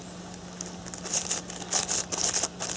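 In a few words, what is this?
plastic bag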